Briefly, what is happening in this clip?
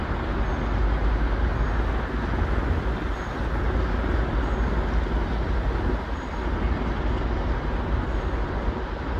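Mobile crane's diesel engine running under load as it lifts a tower-crane jib section.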